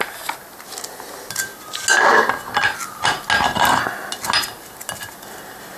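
Hard 3D-printed plastic parts of a coaxial shooting rest clicking and knocking as the rest is screwed onto its base and handled, with a louder clatter about one and a half seconds in and a run of sharp clicks after it.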